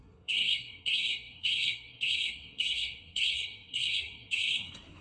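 Garage door operator's warning beeper sounding eight high-pitched warbling beeps, about two a second, the pre-warning that the door is about to close automatically.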